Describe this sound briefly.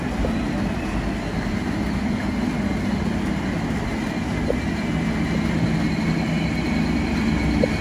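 Hunter-class diesel railcar running into the station at low speed, its diesel engine making a steady low drone that slowly grows louder as it nears.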